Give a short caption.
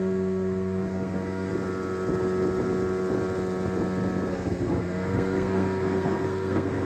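Motor of a small aluminium boat running steadily under way, holding an even pitch with a few brief dips in engine speed.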